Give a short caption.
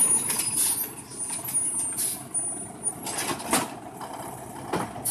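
Natural-gas side-loader garbage truck at work.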